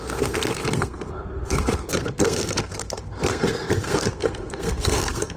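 Plastic zip-top bags holding spools of copper wire crinkling and rustling in irregular crackles as hands sort through them in a plastic storage bin.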